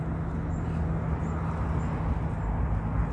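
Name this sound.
scissors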